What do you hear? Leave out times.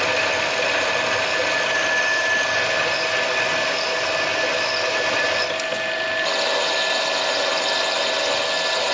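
Bench mill-drill running, its spindle driving a twist drill that bores through a metal block.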